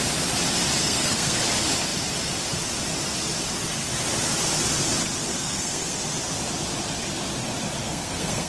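Steady rushing of a forest waterfall plunging onto rocks and into a shallow stream. The level drops abruptly about a quarter of the way in and again just past the halfway mark.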